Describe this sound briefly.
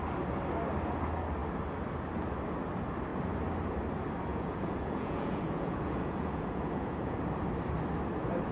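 Outdoor city ambience from a hilltop.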